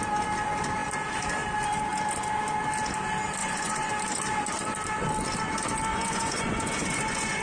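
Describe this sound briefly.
Riding in an open e-rickshaw along a lane: a steady whining drone over road and traffic noise.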